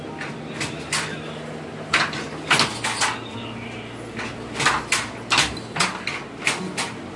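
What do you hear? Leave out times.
Wooden handloom knocking as the weaver beats up the weft and throws the shuttle.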